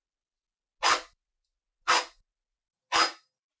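ClearPath integrated servo motor driving a toothed-belt linear stage through three quick moves, each a short whirring burst about a second apart. It is running five percent faster than the stepper's top speed without stalling.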